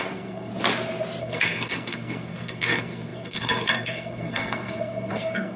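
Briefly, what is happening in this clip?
A few light clicks and clinks of cutlery against a plate as food is picked from the dish.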